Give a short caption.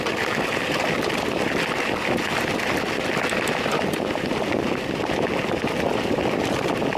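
Bicycle tyres rolling over a gravel road: a steady crackling crunch with many small clicks and rattles.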